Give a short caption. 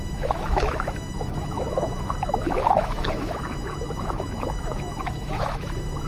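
Kayak paddle dipping into calm lake water.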